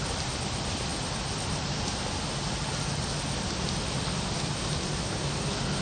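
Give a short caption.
Crickets chirring steadily at a high pitch over a low, steady background hum.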